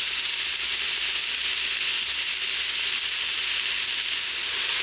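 Sliced mushrooms and onions sizzling steadily in oil in the stainless steel inner pot of an Instant Pot on its sauté setting.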